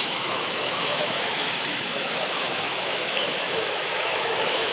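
Steady outdoor background hiss with no distinct source, and a small click just after the start.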